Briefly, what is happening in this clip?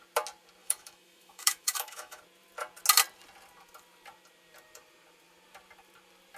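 Scattered metal clicks and clinks of bolts, nuts and steel parts being handled and fitted together on a workbench.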